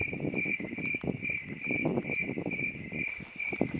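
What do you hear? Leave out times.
Crickets chirping in a fast, even pulse that never lets up.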